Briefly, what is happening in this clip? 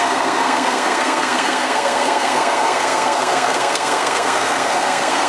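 Vintage Hopkins bench grinder with a 240-volt single-phase motor running steadily, its grinding wheel spinning free.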